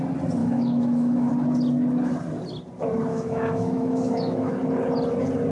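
Race car engine running hard at steady revs on the circuit; it drops away briefly about two and a half seconds in, then comes back at a higher pitch.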